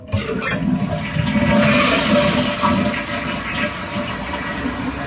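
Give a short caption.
Toilet being flushed as a test of its newly replaced flapper.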